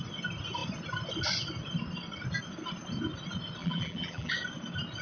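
Commercial gas wok burner running with a low, throbbing rumble, with three sharp clanks of a metal ladle against a wok. A brief splash of water comes right at the start.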